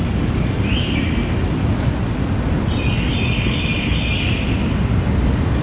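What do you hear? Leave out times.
A steady high-pitched insect drone.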